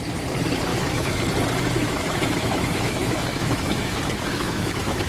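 Gasoline pouring in a steady stream from a 5-gallon plastic gas can's spout into a second plastic fuel can, a slow pour.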